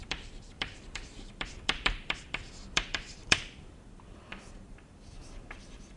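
Chalk writing on a chalkboard: faint, quick taps and short scratches as letters and symbols are written, with a sharper tap about three and a half seconds in.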